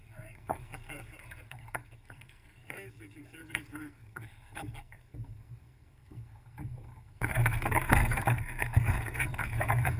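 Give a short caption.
Water splashing and sloshing against a kayak hull as it is paddled along, picked up muffled by a GoPro in its waterproof housing.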